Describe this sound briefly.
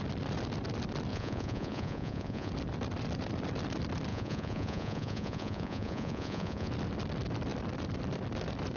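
Jet boat's engine running at speed.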